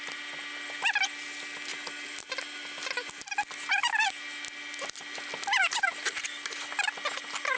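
A small animal squeaking: short, high chirps that bend up and down in pitch, coming in irregular clusters every second or so over a steady hum. The sound cuts off abruptly near the end.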